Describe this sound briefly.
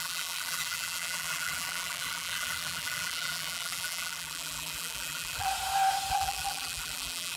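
Small saddle-tank steam locomotive, No. 1340 Trojan, hissing steam steadily as it stands with its train.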